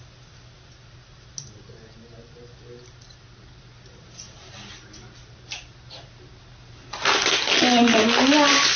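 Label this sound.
plastic packet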